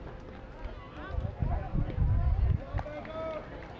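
Several voices of players and spectators calling out across a softball field, overlapping and unintelligible, with a few low rumbles between about one and three seconds in.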